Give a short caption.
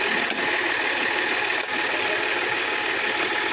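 Sonalika DI-50 RX tractor's diesel engine running steadily.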